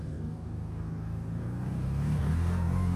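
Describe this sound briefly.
Quad bike (ATV) engine running.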